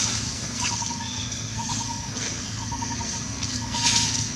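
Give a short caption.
Steady low motor hum.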